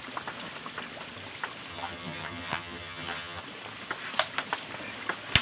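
Table tennis rally: the celluloid ball clicking off the paddles and the table back and forth, with a sharper, louder hit near the end.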